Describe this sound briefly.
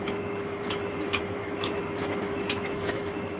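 Fingers kneading sticky rice and fish curry on a plate.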